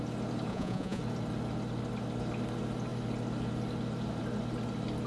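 Saltwater aquarium filtration running: water steadily pouring down from the overflow into the sump, over a steady low pump hum.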